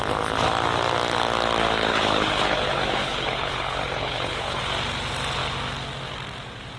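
Boeing Stearman N2S-4 Kaydet biplane's radial engine running at taxi power as the plane turns and rolls past on the runway, with a fast propeller beat. It is loudest a half to two and a half seconds in and gradually fades as the plane moves away.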